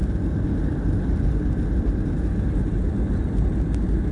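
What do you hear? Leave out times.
Steady low rumble of a jet airliner taxiing, heard from inside the passenger cabin, with the engines at low power.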